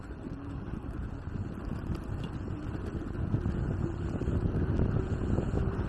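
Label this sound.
wind noise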